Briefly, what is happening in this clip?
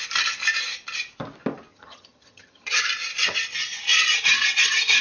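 Wire brush scrubbing heavy rust off a wet steel bayonet scabbard in quick back-and-forth strokes. The scrubbing comes in several bursts with short pauses between them.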